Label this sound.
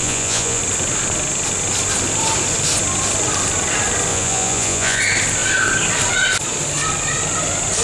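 insects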